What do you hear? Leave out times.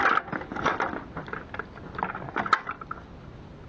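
Metal water can clinking and rattling on a two-wheeled hand cart as it is wheeled over snowy boards.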